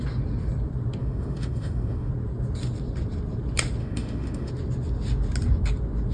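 Gloved hands peeling a barcode label from its backing and pressing it onto a plastic blood collection tube: scattered small crisp clicks and crackles, the sharpest nearly four seconds in and a quick pair near the end.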